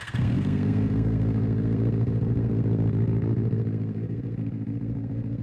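Benelli TNT 600i inline-four motorcycle engine with an aftermarket slip-on exhaust, catching at the start and settling at once into a loud, steady idle.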